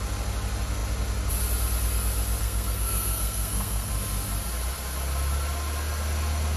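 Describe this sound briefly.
Mk1 Volkswagen Golf GTI engine running with a steady low drone.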